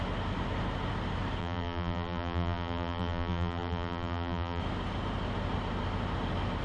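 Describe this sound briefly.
A heavy truck's diesel engine running at a steady, unchanging speed: a constant drone with a faint steady whine above it.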